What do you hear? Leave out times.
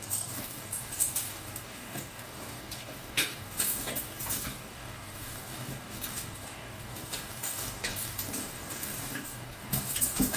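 Close-up eating sounds: chewing French fries with wet mouth clicks and lip smacks, among scattered sharp taps of forks on plates.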